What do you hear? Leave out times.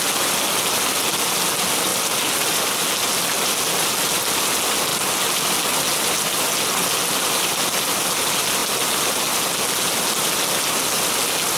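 Rain falling steadily: a dense, even hiss with the fine patter of separate drops, unchanging throughout.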